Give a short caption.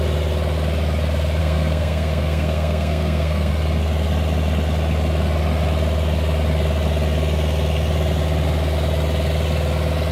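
Sonalika 750 tractor's diesel engine running steadily under heavy load as it drags a 22-disc harrow, an even low drone with no change in pitch.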